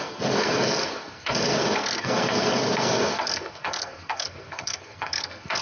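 Socket ratchet wrench clicking in four quick runs as it is swung back and forth on a spark plug of a Subaru boxer engine, followed by scattered separate clicks and knocks of the tool.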